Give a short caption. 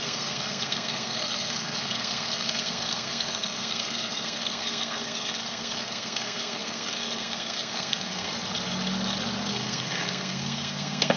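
Mushrooms and sun-dried tomatoes frying in oil in a cast-iron skillet, sizzling steadily.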